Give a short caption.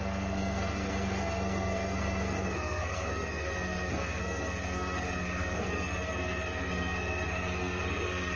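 Flatbed tow truck's engine idling steadily.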